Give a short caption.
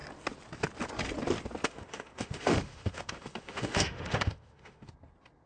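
Debris being handled in a steel dumpster: repeated knocks, bangs and thuds as boards and a long metal frame piece are shifted and pulled out.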